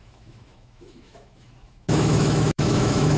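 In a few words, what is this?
power tool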